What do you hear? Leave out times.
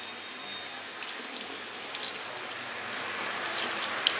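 Water running from a handheld shower sprayer over hair and splashing into a shampoo basin, with scattered small clicks and taps.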